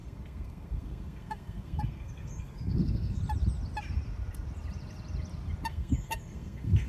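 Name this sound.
moorhen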